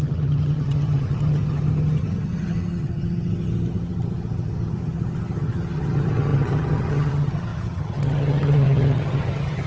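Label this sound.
car engine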